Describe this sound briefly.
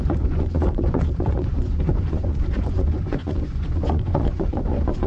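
Wind buffeting the microphone in a steady low rumble, with irregular crunching footsteps on a gravel and dirt track.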